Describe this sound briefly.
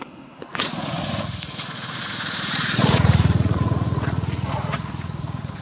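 A motor engine passing close by.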